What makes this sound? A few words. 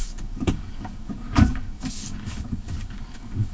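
microwave oven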